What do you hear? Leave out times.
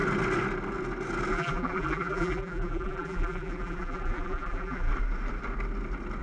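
Soap box cart coasting fast downhill on asphalt with no engine: a steady rush of wind over the onboard camera mixed with the rumble of its wheels on the road and small knocks and rattles from its frame.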